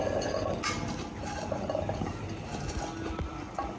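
Light clatter of cooked chickpeas tipped from a frying pan onto a serving dish, with a sharper click a little under a second in and faint ticks after.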